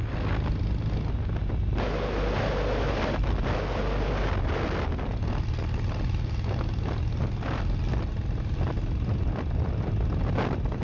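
Harley-Davidson V-twin engine running steadily while the motorcycle rides along, with wind buffeting the camera microphone throughout.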